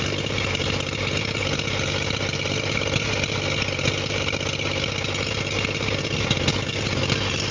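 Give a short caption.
75 hp Mercury/Mariner two-stroke outboard idling steadily, run out of the water on a flushing hose.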